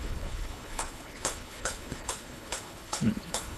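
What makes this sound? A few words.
clicks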